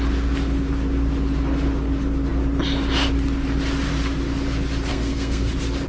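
Terry-cloth towel rubbing a small wet dog dry, a soft scratchy rustling, over a steady low hum. A short breath sound comes about two and a half seconds in.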